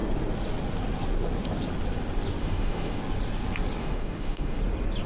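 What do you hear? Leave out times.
Insects in the rice fields chirring steadily in one continuous high-pitched drone, over a fluctuating low rumble.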